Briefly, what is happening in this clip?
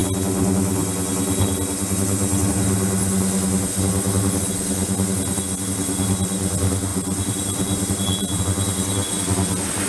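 Ultrasonic cleaning tank running while a small pump circulates water into it. There is a steady electrical buzz with water rushing and churning underneath, unchanged throughout.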